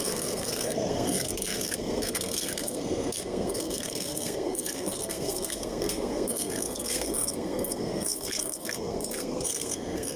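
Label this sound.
test cylinder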